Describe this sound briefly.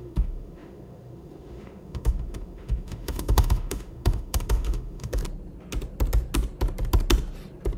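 Typing on a computer keyboard.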